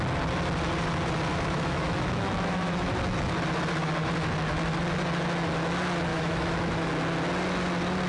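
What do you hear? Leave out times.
Flexify multirotor drone's motors and propellers running, heard from its onboard camera: a steady droning hum whose pitch wavers and shifts as the motors work to hold the craft in strong wind, over a constant rush of air.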